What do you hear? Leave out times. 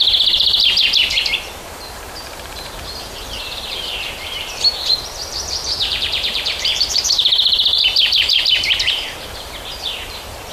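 Birdsong: repeated high chirps and short falling notes throughout.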